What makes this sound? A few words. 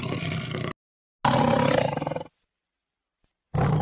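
big cat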